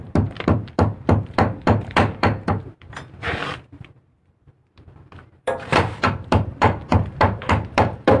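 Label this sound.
hammer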